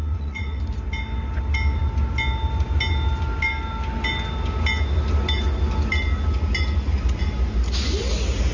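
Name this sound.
freight train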